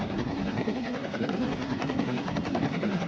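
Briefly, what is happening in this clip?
A 1911 Stanley Steamer under way: its two-cylinder steam engine runs in a fast, even patter of beats with steam hiss and road noise.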